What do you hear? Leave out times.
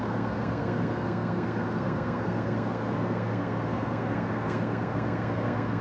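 Inside an R160 subway car running between stations: a steady rumble of wheels on rail with a constant low hum and a few steady tones, and two or three faint clicks.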